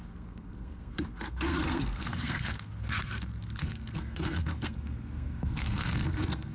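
Plastic stretch wrap being cut with a knife and torn off a cardboard box, crinkling and ripping in irregular bursts.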